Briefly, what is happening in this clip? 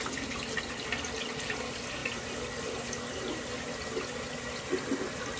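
American Standard Plebe toilet flushing.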